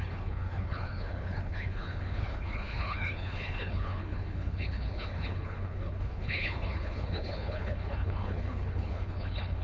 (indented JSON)
{
  "title": "National Dr. Sun Yat-sen Memorial Hall - Holiday Plaza",
  "date": "2013-09-29 16:37:00",
  "description": "Holiday Plaza on the market with the crowd, Square crowd of tourists and participants from all over the protests of the public, Sony PCM D50 + Soundman OKM II",
  "latitude": "25.04",
  "longitude": "121.56",
  "altitude": "15",
  "timezone": "Asia/Taipei"
}